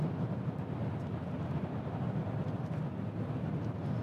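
Steady road noise inside a moving car's cabin at highway speed: a low, even rumble of tyres and wind.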